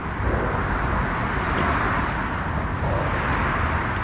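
Autobahn traffic: a steady rushing noise with a low rumble beneath, growing louder about half a second in.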